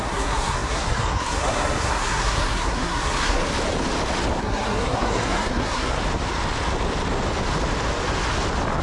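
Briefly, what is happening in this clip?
Steady road noise from a car driving on wet pavement: tyres hissing on the wet asphalt over a low rumble of wind on the microphone.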